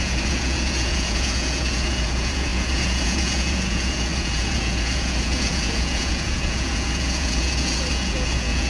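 Steady airport apron noise: a continuous low rumble of vehicles and aircraft machinery with a faint high whine running through it.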